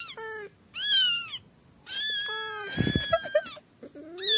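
A cat meowing four times in high-pitched, drawn-out calls whose pitch bends up and down. The longest meow comes in the middle and lasts about a second and a half.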